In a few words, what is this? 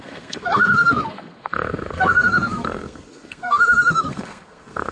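loon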